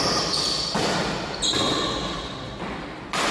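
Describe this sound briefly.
Shuttlecock struck back and forth by badminton rackets in a fast doubles rally.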